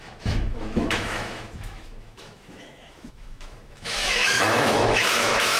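An OSB sheet thumps down onto a wooden 2x4 desk frame about half a second in. Near the end comes a steady rasping noise lasting about two seconds, loud and even.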